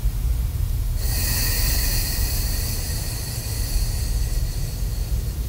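One long, slow breath through a single nostril, the other held shut by the fingers, in alternate-nostril breathing: an airy hiss that starts about half a second in and fades near the end.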